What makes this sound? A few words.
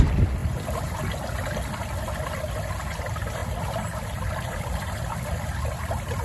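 creek water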